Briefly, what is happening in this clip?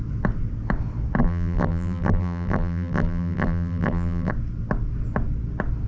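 Rubber mallet tapping a concrete paver again and again, seating it sideways into thin-set on a vertical footer face.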